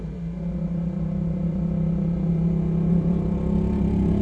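An engine running steadily with a strong low hum, growing a little louder over the first few seconds.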